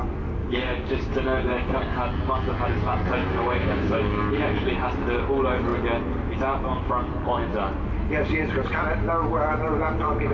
Silverstone Circuit, Towcester, UK - british motorcycle grand prix 2019 ... moto three ... q2 ...
british motorcycle grand prix ... moto three ... qualifying two ... and commentary ... copse corner ... lavalier mics clipped to sandwich box ...
East Midlands, England, UK, 24 August 2019